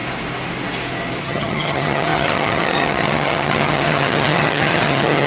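Steady din of a CNC machine shop with machines running, growing louder as the door into the shop opens, with a faint steady high whine from about one and a half seconds in.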